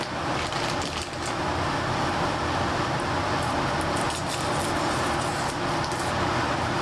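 A steady, loud rushing noise with a low hum, over which a Hershey's Kiss foil wrapper crinkles faintly now and then as it is unwrapped.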